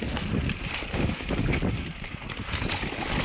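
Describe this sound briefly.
Wind buffeting the microphone.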